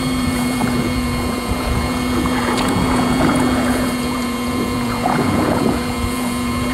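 Steady motor hum aboard a small fishing boat, over a faint wash of waves against the hull.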